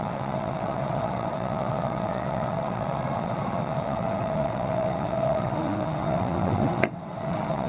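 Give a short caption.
Liebherr 926 crawler excavator's diesel engine running under load with a steady hydraulic whine whose pitch wavers slightly as the boom and bucket move.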